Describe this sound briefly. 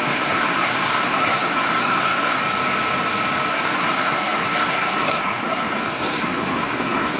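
A steady mechanical hum and hiss.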